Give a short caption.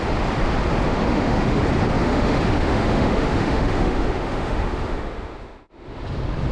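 Surf breaking and washing up a sandy beach, a steady rushing wash, with wind buffeting the microphone.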